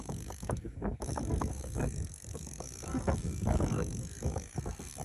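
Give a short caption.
A fishing reel being cranked to bring in a hooked fish on a trolling line, with repeated short mechanical clicks. Wind buffets the microphone, and indistinct voices come and go.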